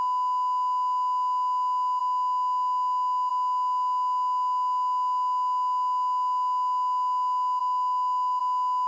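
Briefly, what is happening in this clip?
A 1 kHz line-up reference tone of the kind that goes with colour bars at the head of a tape.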